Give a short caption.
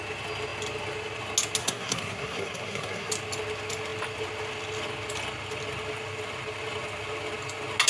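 Metal lathe running and cutting a part, a steady machine hum with light clicks.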